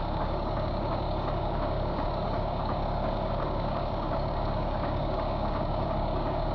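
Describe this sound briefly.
Caterpillar 3126 inline-six diesel engine idling steadily, heard close up in the open engine bay.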